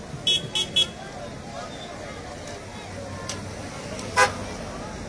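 Vehicle horn tooting three times in quick succession about half a second in, then one louder short honk a few seconds later, over the steady noise of a crowded street with traffic and chatter.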